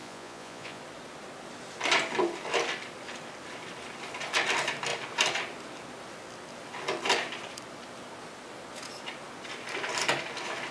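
Pencil scratching on paper in quick sketching strokes, in four short bursts of scratchy strokes separated by pauses.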